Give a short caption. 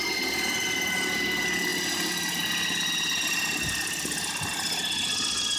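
Radio-controlled electric helicopter spinning down after landing: the motor and rotor drive make a steady whine that slowly falls in pitch as the main rotor slows.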